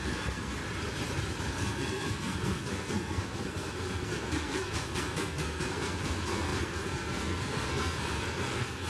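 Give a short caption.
Freight train cars rolling past, steel wheels rumbling and clattering on the rails.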